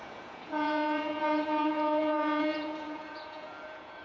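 A General Motors G-12 diesel locomotive's horn sounds one blast of about two seconds, a single steady note that wavers slightly in loudness and then fades, over the low, steady running of the locomotive.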